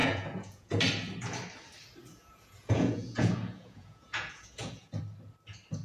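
Lift-up kitchen wall-cabinet flap door on Ebco Pro Lift gas-spring stays being raised and lowered by hand, giving several knocks and rubbing sounds from the door and its lift mechanism.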